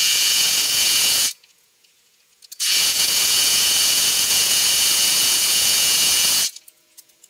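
A steady hiss that comes on and cuts off abruptly, twice: a short stretch of about a second and a half, then a longer one of nearly four seconds.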